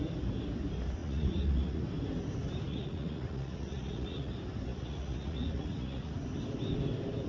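Outdoor forest ambience: a steady low rumbling noise with faint, short high chirps repeating now and then.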